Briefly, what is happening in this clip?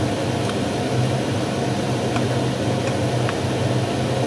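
Steady hum of a running kitchen fan motor, even throughout, with a few faint light clicks of a wooden spoon stirring in a metal pot.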